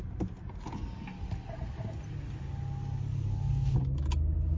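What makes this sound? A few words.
car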